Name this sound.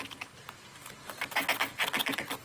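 scalpel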